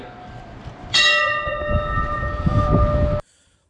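Temple bell struck once about a second in, ringing with a slowly fading metallic tone until the sound cuts off abruptly. The fading ring of an earlier strike is still audible at the start.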